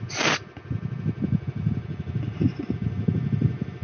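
One short cat hiss about half a second in, followed by soft, irregular rustling and scuffling.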